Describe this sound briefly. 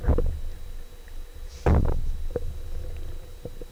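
Underwater sound picked up by a camera on a speargun during a freedive.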